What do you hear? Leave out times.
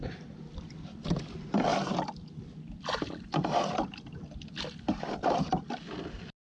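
Water sloshing and splashing in the hull of a small plastic boat, with irregular knocks and bumps against the hull as fish and water are handled.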